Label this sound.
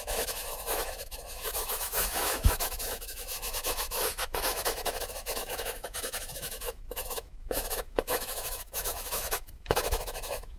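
pencil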